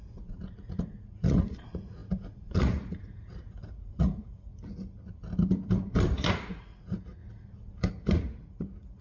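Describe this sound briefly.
Short, sharp cuts and knocks, about ten of them at irregular intervals, from a Leatherman multitool blade carving a piece of wood.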